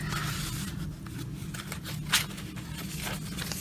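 Paper pages of a handmade journal rustling and being handled as a page is turned, with one sharper paper snap a little over two seconds in.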